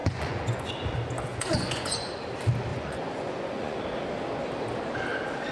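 A table tennis ball bounced on the table three times at uneven intervals, sharp taps while the player gets ready to serve, over the steady murmur of an arena crowd.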